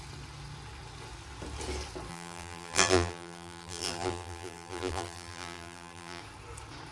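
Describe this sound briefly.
Vegetables cooking in a pan on a gas stove, with a steady sizzle. A few sharp metal clinks of utensils against the pan break in.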